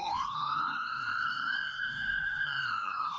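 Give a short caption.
Fire engine siren wailing as the truck approaches, growing louder. The pitch rises quickly.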